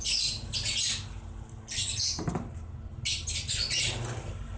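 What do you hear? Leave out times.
Small electric blower fan of a seed-hull winnower running with a steady hum.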